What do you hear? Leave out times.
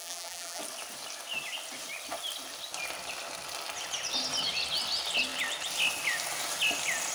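Chopped vegetables sizzling in a frying pan as they are stirred with a spoon, with birds chirping in the background.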